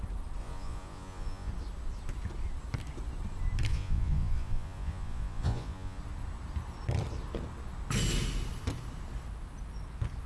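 A football thudding as it is kicked and bounced on an artificial court, a handful of separate hits a second or two apart, with one louder ringing impact near the end, under a low wind rumble on the microphone.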